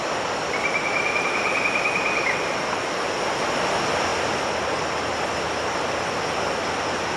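Steady outdoor background hiss, with one high, pulsed trill lasting about two seconds, starting about half a second in.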